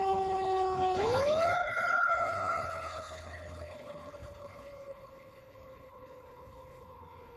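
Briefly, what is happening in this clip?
Fire apparatus siren in a slow wail.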